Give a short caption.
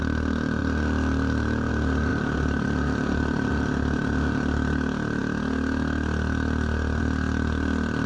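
The twin engines of a Philippine outrigger pump boat running steadily at speed, a constant engine drone with a pulsing low beat and a steady high whine, over water rushing past the hull.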